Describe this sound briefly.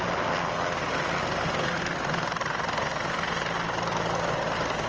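A line of military helicopters flying past low: small turbine trainer helicopters, a UH-1, an AH-1S Cobra, an AH-64D Apache and a UH-60JA Black Hawk. Their rotors beat and their turbines give a high, nearly steady whine that drifts a little in pitch as they pass.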